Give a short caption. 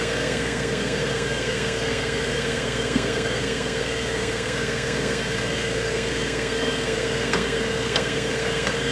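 LS compact diesel tractor's engine running at a steady speed while it powers its backhoe digging, with a constant tone over the engine noise.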